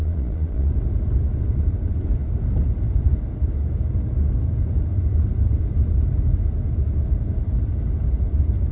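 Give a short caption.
A car driving slowly over loose sand, heard from inside the cabin.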